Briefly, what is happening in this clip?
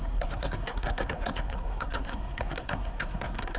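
Typing on a computer keyboard.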